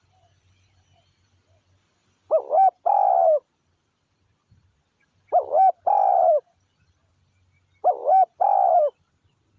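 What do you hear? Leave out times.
Spotted dove cooing.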